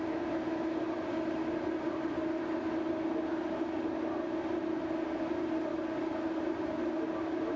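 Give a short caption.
Steady drone of the MV Salish Eagle's onboard machinery: a constant hum with one strong mid-pitched tone and fainter overtones above it.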